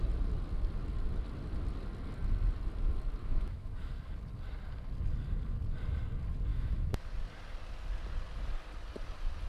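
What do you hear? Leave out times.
Wind buffeting the microphone of a camera carried by a moving cyclist.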